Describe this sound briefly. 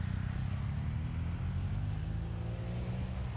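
Motorcycle engine, the BMW S1000RR's inline-four, heard from on board while riding, its revs climbing and dropping several times as it accelerates and shifts.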